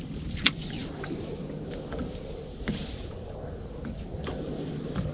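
Steady low rumble of wind and water lapping against a bass boat's hull, with a few faint clicks and knocks.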